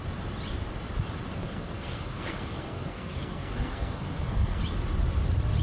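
Steady high-pitched chorus of crickets or similar insects, with a few faint short chirps and some low rumble rising near the end.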